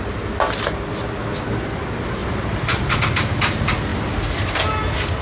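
Steady low background hum of a shop, with one sharp click a little after half a second in and a scatter of short rustles in the second half, the sort made by handling plastic packaging or the camera.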